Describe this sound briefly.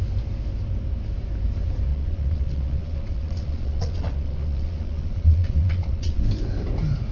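Passenger train running at speed, heard inside the carriage: a steady low rumble with a faint steady hum, and scattered light clicks and knocks.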